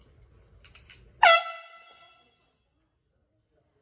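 Handheld air horn giving one sudden, loud blast about one and a half seconds in: a single steady blaring tone with many overtones that fades away over about a second.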